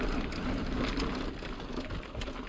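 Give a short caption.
Cross-country mountain bike riding along a dirt singletrack: steady rolling tyre and trail noise, with frequent small clicks and rattles from the bike over the rough ground.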